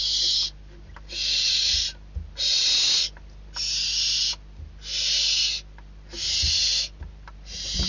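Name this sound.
barn owl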